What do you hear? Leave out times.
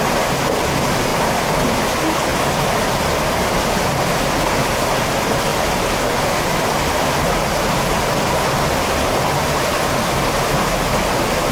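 Cave stream running high after heavy rainfall, its white water rushing steadily through a narrow rock passage.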